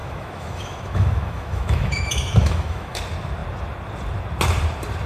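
Badminton rally on a wooden gym floor: footsteps thudding as the players move, a short squeak of a shoe a little over two seconds in, and sharp racket strikes on the shuttlecock, the loudest about four and a half seconds in.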